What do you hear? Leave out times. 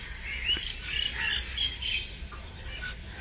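Small birds chirping and twittering in the background, with faint crisp clicks as a potato is sliced against a boti, a curved blade fixed in a wooden base.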